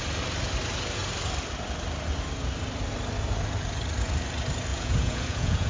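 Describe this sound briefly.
A vehicle engine idling, a steady low hum throughout.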